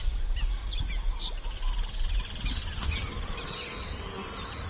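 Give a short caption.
Wetland wildlife ambience.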